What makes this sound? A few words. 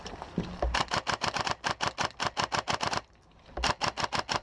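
airsoft rifle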